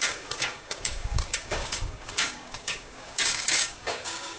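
Metal tongs clicking against stainless-steel trays and a plastic bag crinkling as fried dough snacks are picked up and bagged: a string of sharp clicks and rustles, with a dull low bump about a second in.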